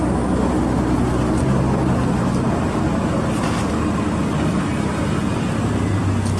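A steady low motor rumble, like road traffic, with a few short, crisp scratchy sounds, the clearest near four seconds in and near the end.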